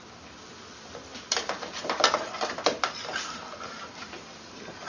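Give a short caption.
A metal ladle scraping and clanking against an aluminium pan as a curry sauce is stirred, in bursts of quick clicks and scrapes. A steady low hiss runs between the bursts.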